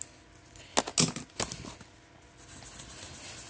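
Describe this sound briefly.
Makeup brush scratching and rubbing against eyeshadow.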